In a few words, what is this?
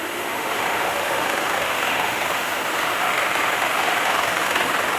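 model train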